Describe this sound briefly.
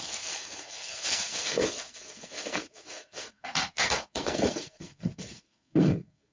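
Dishwashing at a kitchen sink: dishes and utensils clinking and knocking.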